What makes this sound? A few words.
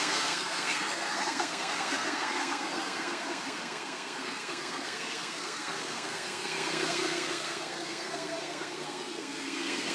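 ambient noise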